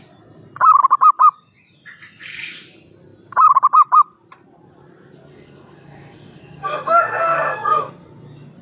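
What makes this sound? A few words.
zebra dove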